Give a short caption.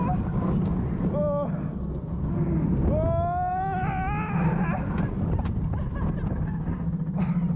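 Steel roller coaster car running along its track with a steady low rumble. Over it come a rider's repeated wordless calls and whoops, several of them long falling wails.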